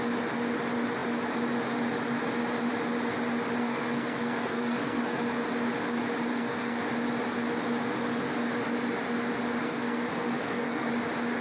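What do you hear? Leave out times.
Electric radiator cooling fans running steadily: an even rush of moving air over a constant hum from the fan motors and blades. The fans are drawing air, and the smoke with it, through the radiator.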